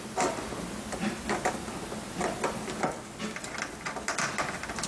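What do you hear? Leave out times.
Irregular clicks and light knocks of a screwdriver working the Torx screws of a dishwasher's front panel.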